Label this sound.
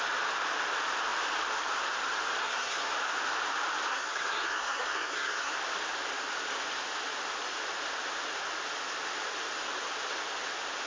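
water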